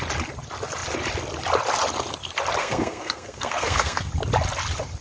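Irregular rustling and scuffing in uneven bursts: a rain jacket and leaves brushing as a snake is hauled in with long metal snake tongs.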